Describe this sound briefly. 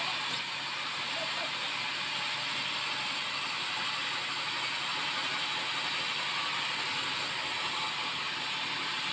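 Sawmill vertical band saw running steadily with a continuous mechanical rattle as white meranti timber is sawn into thick boards.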